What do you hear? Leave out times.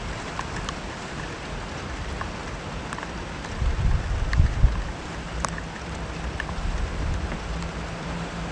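Steady rain falling.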